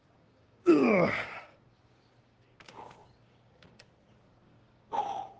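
A man's loud strained groan, falling in pitch, about half a second in, from the effort of curling 70-pound dumbbells, followed by shorter breathy grunts. A few sharp clicks come from the dumbbells.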